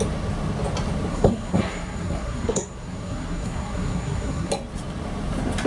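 Scattered light clicks and handling noise from small flush cutters working at a plastic zip tie on a metal heatsink, over a steady low rumble.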